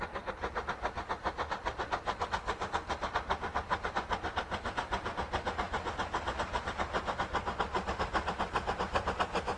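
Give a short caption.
Bulleid Battle of Britain class Pacific 34059 working a passenger train, its three-cylinder exhaust beating in a fast, even rhythm that grows steadily louder as the locomotive approaches.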